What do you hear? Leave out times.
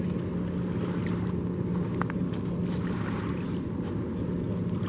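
Outdoor shoreline ambience: wind gusting on the microphone over a steady low engine drone.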